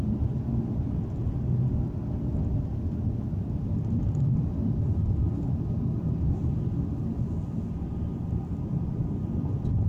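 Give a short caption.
Steady low road and engine rumble heard from inside a moving car's cabin.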